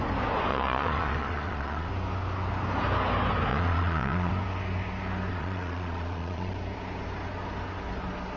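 Road vehicle noise: a steady engine hum with two swells of passing-traffic noise, the louder one about two and a half to four and a half seconds in. The hum fades about six and a half seconds in.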